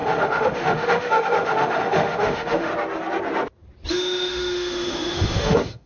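A hand file scraping in quick strokes along the sharp saw-cut edge of a school bus's sheet-metal side panel, deburring it. About three and a half seconds in, a cordless drill runs for under two seconds at a steady whine, drilling at the edge of the cut-out.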